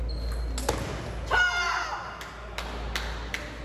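Table tennis rally ending with a sharp hit of the ball about a second in, then a short shout from a player. A run of light ball clicks and bounces follows.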